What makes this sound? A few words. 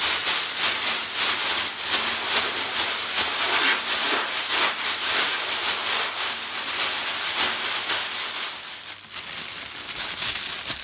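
aluminium foil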